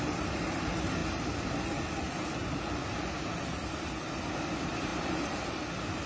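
Landslide of earth and rock pouring down a mine pit wall into a flooded pit: a loud, steady rushing noise that does not let up.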